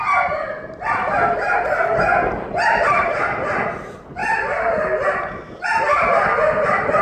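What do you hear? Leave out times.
A series of loud animal calls.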